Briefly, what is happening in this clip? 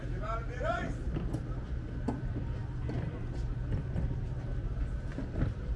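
Steady low rumble of an outdoor waterfront.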